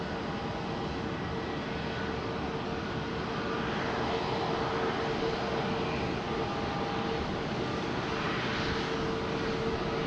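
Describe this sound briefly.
Jet engines of an Airbus A321neo airliner running during landing and runway roll-out.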